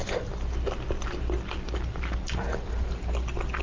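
Close-miked chewing and mouth sounds of someone eating malatang, with scattered soft clicks and one sharper click about halfway through.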